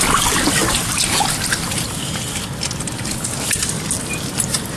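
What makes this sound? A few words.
water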